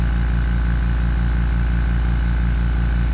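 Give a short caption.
Fortress 1-gallon Ultra Quiet oil-free air compressor running continuously as a steady hum with a fast, even pulsing from the pump, while air is drawn off nonstop. The compressor is keeping up with the demand, holding at about 45 PSI.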